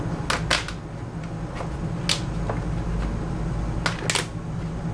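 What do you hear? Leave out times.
Food-stall cooking sounds: irregular sharp knocks and clicks of utensils over a steady low hum.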